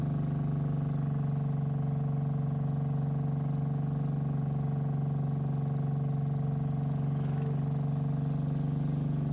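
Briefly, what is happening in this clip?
Engine of a narrow motorized river boat running steadily at cruising speed, its hum holding one even pitch.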